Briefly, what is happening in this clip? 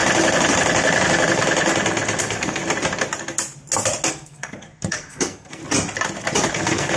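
Domestic sewing machine running steadily as it stitches a blouse seam.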